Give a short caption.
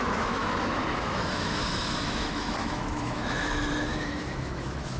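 A vehicle passing on the avenue.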